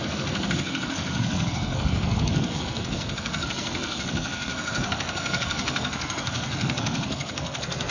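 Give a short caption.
Helicopter running close by, with a loud, steady rotor chop and engine noise.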